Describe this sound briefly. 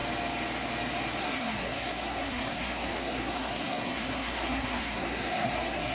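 Sawmill machinery running: a steady mechanical drone with a few steady, higher tones over it, holding even throughout.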